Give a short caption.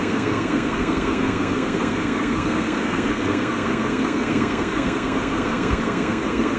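Steady, even background noise with no breaks or changes in level.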